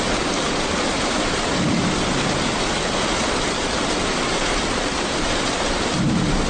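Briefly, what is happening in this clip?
Thunderstorm.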